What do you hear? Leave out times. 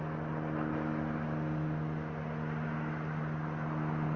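Police helicopter's engine and rotors running with a steady hum, its pitch shifting a little now and then.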